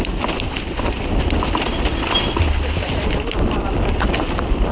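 Mountain bike descending a leaf-covered dirt trail at speed: heavy wind rumble on the microphone over the noise of tyres on dirt and leaves, with scattered sharp clicks and rattles from the bike.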